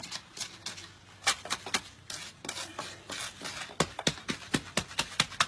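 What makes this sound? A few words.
concrete float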